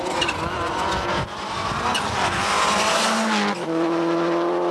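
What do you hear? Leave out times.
Subaru Impreza WRC rally car's turbocharged flat-four engine at full throttle, its pitch climbing and dropping with the gear changes as the car slides through a corner, with the tyres scrabbling on the tarmac.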